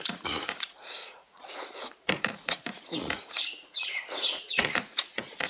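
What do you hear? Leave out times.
A person chewing a mouthful of fried pork and rice. The chewing is loud, with many irregular sharp mouth clicks and smacks.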